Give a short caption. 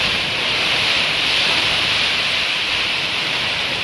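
Heavy rainstorm: a steady hiss of pouring rain and strong wind through the trees.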